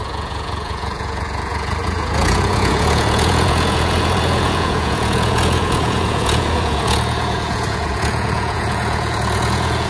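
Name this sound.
tractor engine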